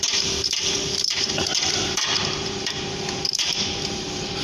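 Sharp metallic clicks and knocks from a socket wrench and extension working a bolt, coming irregularly about once every half second.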